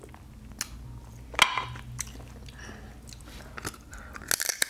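Close-miked eating: crab meat pulled from the shell of a sauce-coated crab leg and chewed, with sharp wet clicks and mouth smacks scattered through, the loudest about one and a half seconds in and several more close together near the end.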